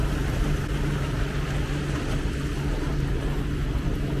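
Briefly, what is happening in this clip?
Tour boat's engine running steadily with a low, even drone, under a constant wash of water and wind noise.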